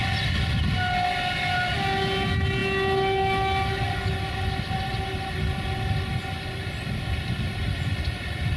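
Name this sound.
train horn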